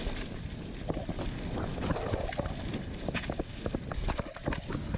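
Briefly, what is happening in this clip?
Mountain bike riding over a rough dirt trail: wind on the microphone and tyre noise, with the bike rattling and knocking over bumps.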